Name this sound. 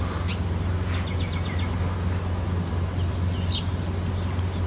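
tugboat engine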